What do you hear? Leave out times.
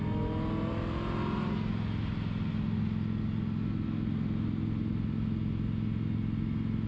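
Motorcycle engine running steadily under way.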